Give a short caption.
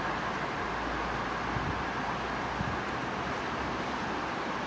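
Steady outdoor background rush with no distinct event, of the kind made by wind on the microphone or distant road traffic.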